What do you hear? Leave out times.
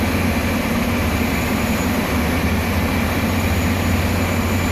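Railway track renewal train's heavy machinery and diesel engines running steadily: a loud, even low hum with a wash of mechanical noise over it.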